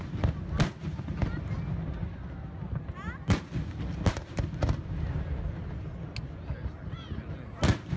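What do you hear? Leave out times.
Aerial firework shells bursting.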